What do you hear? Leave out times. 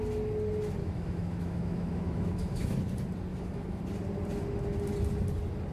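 Scania K230UB city bus running at expressway speed, heard from inside near the front: a steady whine over engine drone and road noise, with scattered light clicks and rattles.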